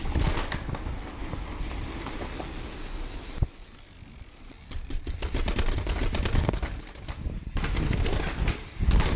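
Mountain bike ridden fast downhill over brick paving and steps: tyre rumble with chain and frame rattle and sharp knocks from bumps and landings, loudest in two stretches in the second half.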